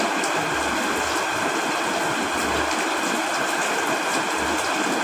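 Steady heavy rain: a constant even hiss with scattered droplet patter and a few soft low rumbles.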